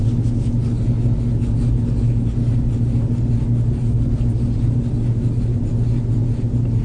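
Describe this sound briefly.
Gua sha tool scraping over skin in repeated short strokes, over a steady low hum.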